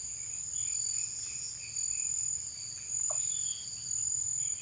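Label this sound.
insects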